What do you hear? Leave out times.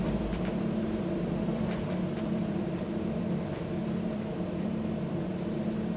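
Steady low droning hum of several held tones.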